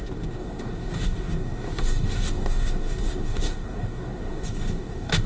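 A stack of NBA Hoops basketball cards being flipped through by hand, with soft rustling and light card-on-card flicks, and a sharper tap about five seconds in.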